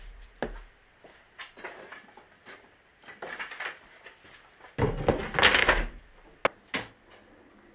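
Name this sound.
power tools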